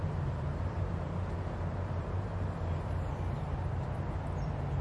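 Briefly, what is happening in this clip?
Steady low hum of an above-ground pool's filter pump running.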